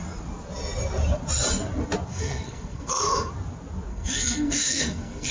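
A man breathing hard through his mouth after burpees and push-ups: a string of short, forceful breaths about one to one and a half seconds apart.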